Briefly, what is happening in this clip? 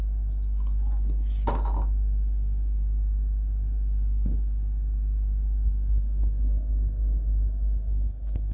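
Steady low rumble of a hot air rework station's blower, with a few light knocks as the motherboard is handled.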